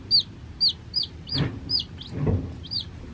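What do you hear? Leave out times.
Baby chicks peeping.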